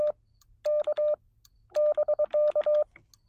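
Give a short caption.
Morse code sidetone from a Xiegu X6100 transceiver.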